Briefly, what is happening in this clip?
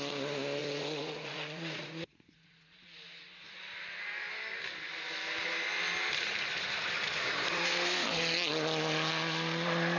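Abarth 124 Rally car's turbocharged four-cylinder engine revving hard and changing gear as the car drives past on tarmac.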